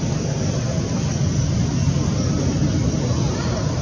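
Steady outdoor background noise: a low, even rumble with a faint high hiss above it.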